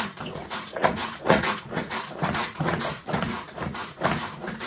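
Manual pull-cord food processor chopping apples: the cord is pulled again and again, each pull a short sharp stroke from the spinning blades and apple pieces inside the bowl, about two or three a second.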